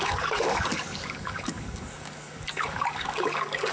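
A paddle dipping and pulling through calm water beside a small boat, with small splashes and water dripping and trickling off the blade, loudest in the first second and again near the end. A faint steady low hum sits underneath from about two seconds in.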